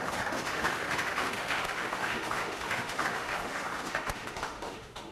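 Audience applauding, the clapping dying away about four and a half seconds in.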